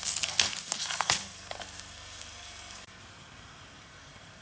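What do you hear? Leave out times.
A car tyre rolling slowly over and crushing a series of objects, including a plastic ketchup bottle squashed flat, in several separate bursts of cracking, crunching and popping.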